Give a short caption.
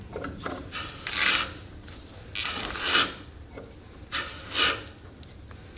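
Long hand-turned pump auger boring lengthwise into an oak trunk.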